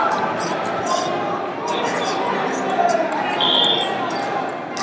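Wrestling tournament hall: scattered thumps and brief squeaks of wrestlers on the mat, over a background of voices calling out.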